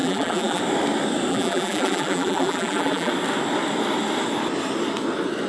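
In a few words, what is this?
gas torch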